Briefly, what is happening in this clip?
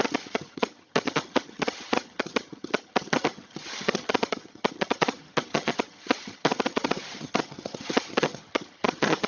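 Fireworks display: rapid, continuous crackling and popping from bursting aerial shells and crackling stars.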